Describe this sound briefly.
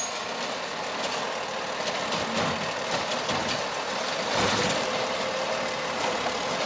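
Peterbilt 520 garbage truck with a Heil STARR automated side-loader body, its engine running as the hydraulic arm lifts and empties a trash cart.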